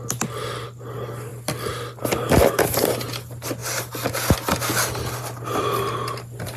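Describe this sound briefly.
A VHS cassette being handled and slid out of its cardboard slipcase: irregular rustling and scraping of cardboard and plastic.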